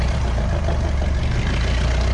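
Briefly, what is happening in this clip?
De Havilland Chipmunk's piston engine starting: a few faint clicks.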